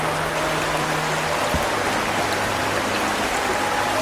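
Shallow stream running over rocks and gravel, a steady rush of water.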